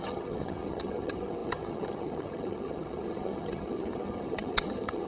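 Plastic handling sounds from a small dashcam as its battery cover is fitted back on: light scratching and rubbing of fingers on the plastic case with scattered small clicks, and a sharp click near the end.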